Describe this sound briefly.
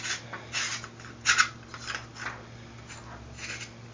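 Plastic dome-camera housing being twisted by hand as its outer locking ring is tightened.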